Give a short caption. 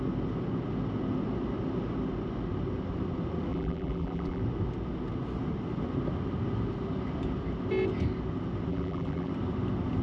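Steady engine and road noise heard from inside a moving car on a highway.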